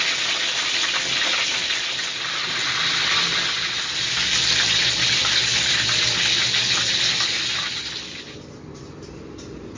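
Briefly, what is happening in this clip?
Pre-boiled chicken pieces deep-frying in hot oil in a wok: a loud, dense sizzle full of crackles, the oil spitting readily because the chicken was boiled first.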